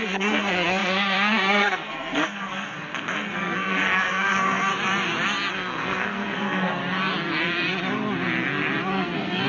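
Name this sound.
motorcycle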